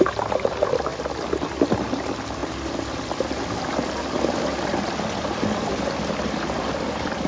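Frozen french fries in a wire fryer basket sizzling in a pot of hot oil: crackling hard at first, then settling into a steady bubbling sizzle.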